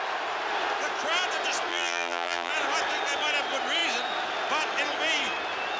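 Rugby stadium crowd just after a try: a steady hubbub of many voices, with individual shouts and high calls rising and falling above it.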